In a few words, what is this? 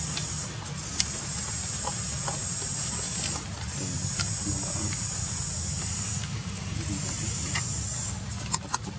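insects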